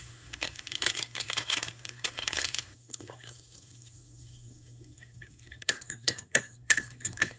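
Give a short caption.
Water poured into a glass mug onto Emergen-C fizzy drink powder, after a stretch of rustling and small clicks from handling the packet.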